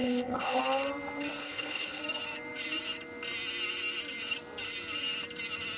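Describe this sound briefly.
6-inch bench grinder running, its spinning wheel brushing and grinding the face of a freshly cast aluminium block. There is a steady motor hum under a harsh hiss of metal on metal that drops out for a moment several times as the piece comes off the wheel.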